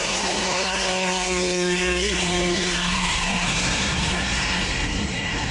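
The O.S. .40 model engine and propeller of a Hobbico Superstar 40 RC trainer plane running at high throttle through takeoff and climb-out: a loud, steady, high-pitched buzz.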